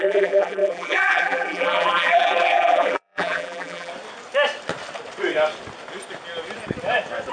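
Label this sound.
shouting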